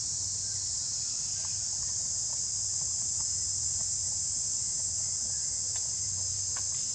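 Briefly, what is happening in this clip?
Insect chorus giving one continuous high-pitched drone that never breaks. A few faint clicks sound here and there.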